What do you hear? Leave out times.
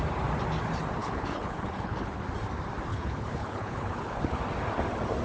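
City street traffic: a steady rumble of passing cars, engines and tyres.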